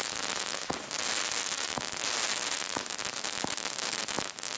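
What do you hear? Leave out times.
Weco Feuersturm consumer fireworks battery firing.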